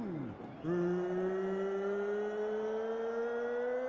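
A man's voice through an arena microphone drawing out the word 'ready' into one long held 'reee', beginning about a second in, its pitch rising slowly and steadily throughout. This is the ring announcer's trademark stretched 'Are you ready?'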